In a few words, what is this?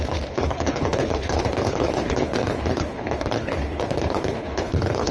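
fireworks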